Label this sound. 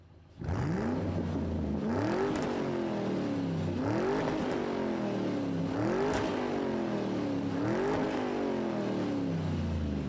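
car engine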